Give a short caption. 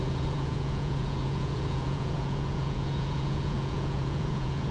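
Helicopter engine and rotor running steadily: a loud, even drone with a strong low hum that does not change.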